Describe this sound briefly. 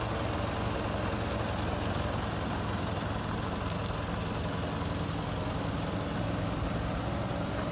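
Nissan Civilian minibus's diesel engine idling steadily.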